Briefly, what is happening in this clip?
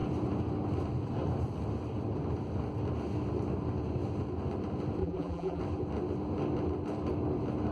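Kassel tram running at a steady pace: an even rumble with a steady hum over it.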